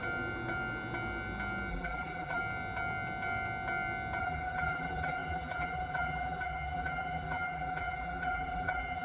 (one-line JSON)
{"title": "龍津路, Houlong Township - Railroad Crossing", "date": "2017-09-19 15:59:00", "description": "Railroad Crossing, The train runs through, Next to the tracks, Traffic sound, Binaural recordings, Zoom H2n MS+XY +Spatial audio", "latitude": "24.61", "longitude": "120.76", "altitude": "7", "timezone": "Asia/Taipei"}